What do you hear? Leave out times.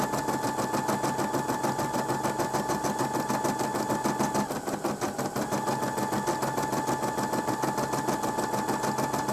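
Brother M280D embroidery machine stitching out a design: a fast, even needle clatter over a steady motor whine.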